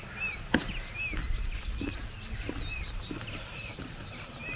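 Small birds chirping: many short, arched high notes repeated quickly one after another, over a low wind rumble on the microphone, with a few soft knocks.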